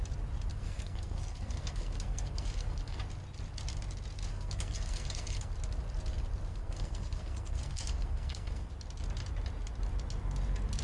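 Wind rumbling on the microphone, with irregular light clicks and crackles scattered over it.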